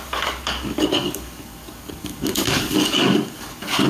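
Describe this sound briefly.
Hard plastic being handled: a 3D-printed distribution box and Anderson Powerpole connectors rubbing, scraping and clicking as they are fitted together.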